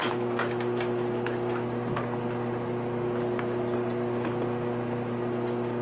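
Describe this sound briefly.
A few light knocks as the blender jar is handled.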